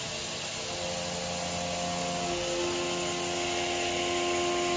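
CNC machining centre milling stainless steel with a 16 mm four-flute WIDIA WCE4 solid carbide end mill at about 5,300 rpm in high-speed trochoidal passes. A steady hiss, with a steady cutting tone that comes in about a second in and grows stronger.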